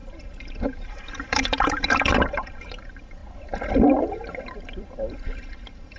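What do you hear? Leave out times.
Underwater pool sound as heard by a GoPro below the surface.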